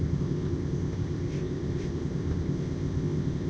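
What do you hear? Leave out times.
Boeing 777 cabin noise on final approach: the steady roar of the jet engines and rushing airflow heard from a window seat, with a steady low hum underneath.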